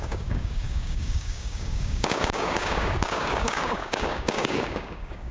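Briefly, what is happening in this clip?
Fireworks going off: a loud rush of hissing and crackling.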